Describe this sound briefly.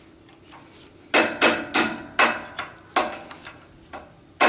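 Hammer tapping a 4 mm pin punch to drive a spring pin out of a Grizzly G0752 lathe: sharp metal-on-metal taps that each ring briefly.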